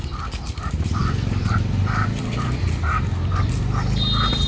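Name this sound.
motorcycle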